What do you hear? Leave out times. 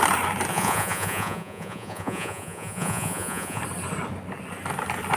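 Red plastic toy jeep pushed to and fro by a child's hand on a bedsheet, its wheels and mechanism whirring and rattling in spurts.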